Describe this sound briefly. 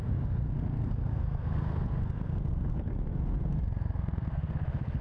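KTM 690 Duke's single-cylinder engine running under way, heard from a helmet-mounted camera. The revs rise and fall as it rides.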